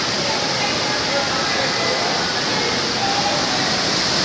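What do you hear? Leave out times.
Steady rushing of water, even and unbroken, with faint indistinct voices of people around.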